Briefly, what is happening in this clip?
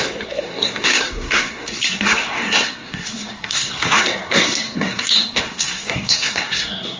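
Wet squishing and soft clicks of rice being mixed and squeezed by hand on a steel plate, mixed with close-up mouth chewing and smacking sounds, in irregular little bursts.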